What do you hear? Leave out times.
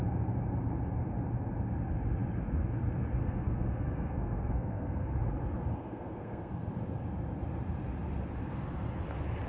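Low, steady rumble of a distant train on the line.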